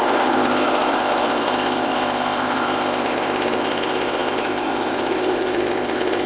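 Rottler surfacing machine milling the deck of a cylinder head: the spinning cutter head and its spindle drive give a steady mechanical hum with several held tones, unchanging throughout.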